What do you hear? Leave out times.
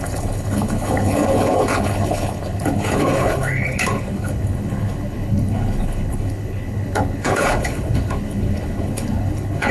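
Curry simmering in an aluminium pot with a steady bubbling hiss.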